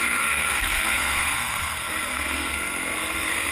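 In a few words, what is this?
dirt bike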